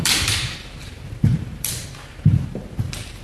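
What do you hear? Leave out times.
Several sharp clacks of sparring naginata, mixed with low thuds of bare feet on a hardwood floor.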